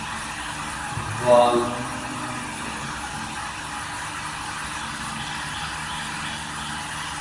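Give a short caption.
Steady mechanical hum and hiss throughout.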